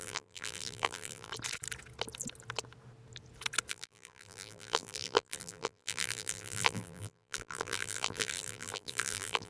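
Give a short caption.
Close-miked eating sounds of fresh fruit, such as grapes and pineapple, played back at high speed: rapid wet chewing, crunching and mouth clicks.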